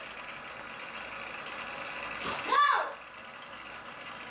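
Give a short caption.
Bathroom tap running steadily into a sink.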